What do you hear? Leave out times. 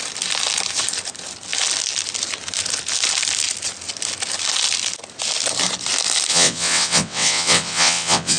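Foam-bead slime squeezed and kneaded by hand: dense, crunchy crackling and crinkling as the foam beads are pressed and squished.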